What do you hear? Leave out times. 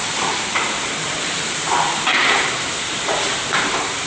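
Food frying in hot oil in a pan with a steady sizzle, while a spatula scrapes and knocks against the pan as it is stirred: a few short strokes.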